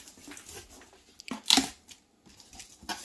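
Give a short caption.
Packing tape being ripped off a cardboard box and the box flaps pulled open.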